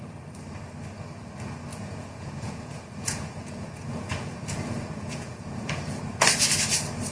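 Hands handling cardstock as a die-cut paper frame is set onto a card front and pressed down, giving faint rustling and a few light taps, with a louder brushing scuff of palms over the paper near the end.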